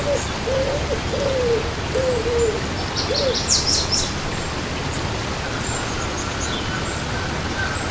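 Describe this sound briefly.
Outdoor birdsong: repeated high chirping trills.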